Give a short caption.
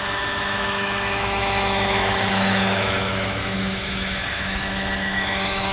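Large scale RC Hughes MD 500D model helicopter flying low passes.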